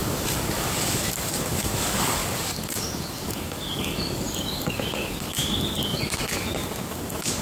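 Small campfire of split oak, chestnut and birch crackling, with sharp irregular pops scattered through. A bird sings short wavering phrases in the middle.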